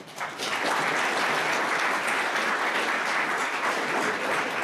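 Audience applauding in a hall, building up over the first second and tapering off near the end.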